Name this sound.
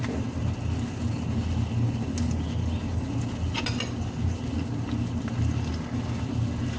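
spoon on pan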